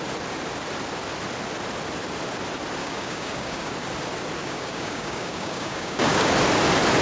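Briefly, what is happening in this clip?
Falls Creek's whitewater cascade rushing down a granite chute at peak snowmelt flow, a steady roar of water.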